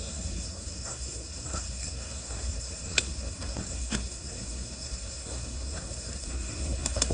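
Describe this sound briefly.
Steady high-pitched insect chorus over a low rumble, with scattered faint clicks.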